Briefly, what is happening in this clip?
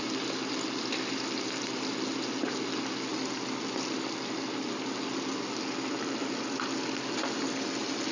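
Floured hog maw frying in hot vegetable oil in a skillet on high heat: a steady sizzle with scattered pops and crackles.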